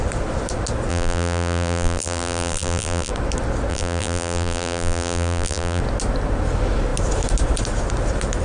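Plastic link-chain twist toy (Clickers) clicking at its joints as the segments are bent and twisted by hand: irregular sharp clicks, bunched into a quick run near the end.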